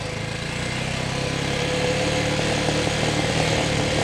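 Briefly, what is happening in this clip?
TDR 300 dirt bike engine running steadily while riding.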